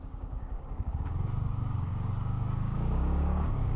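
Yamaha MT-15 V2's 155 cc single-cylinder engine running as the bike rolls slowly at low speed, its note gradually growing louder and a little higher, then dropping back just before the end.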